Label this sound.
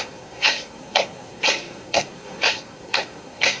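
clicks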